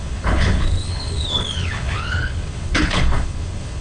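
A door with a squeaky hinge: a short noise as it starts to move, a squeal falling in pitch for about a second and a half as it swings, then a second noise burst about three seconds in as it is pushed shut.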